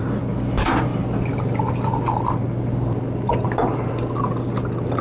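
Beer poured from a glass bottle into a drinking glass, a soft gurgling trickle. A sharp clink of glass about a second in and two more in quick succession later.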